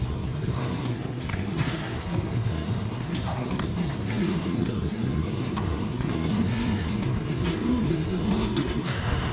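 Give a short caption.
Engine bearing shell production line running: a steady machine hum with steel bearing shells clinking as they feed along the conveyors and chutes.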